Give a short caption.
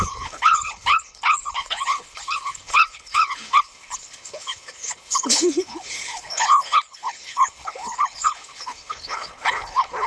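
Young German shepherd puppy whining.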